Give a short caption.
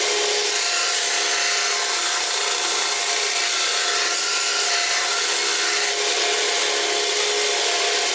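Belt grinder running, with a steel knife blank made from an old file held against the abrasive belt.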